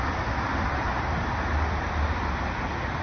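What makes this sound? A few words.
traffic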